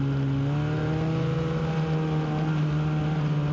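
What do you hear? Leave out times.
Arctic Cat snowmobile engine running while riding.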